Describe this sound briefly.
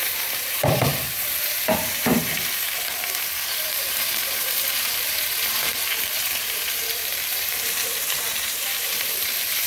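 Chicken pieces with onion, tomato and green pepper sizzling as they fry in a metal pot: a steady hiss.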